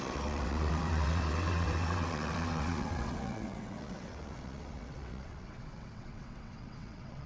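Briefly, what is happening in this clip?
Caterpillar 938G wheel loader's six-cylinder diesel engine under way.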